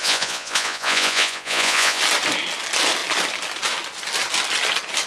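Packaging crinkling and rustling as it is handled, a dense run of irregular crackles, while the monitor's manual is taken out of its packing.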